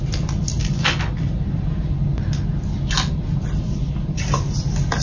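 Thin protective plastic film being peeled off a clear plastic phone case, giving scattered crinkles and sharp crackles, thickest and loudest just before the end. A steady low hum runs underneath.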